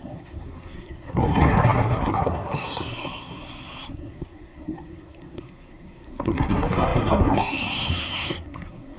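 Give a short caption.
Diver breathing underwater through a regulator fed by a surface air compressor (hookah rig).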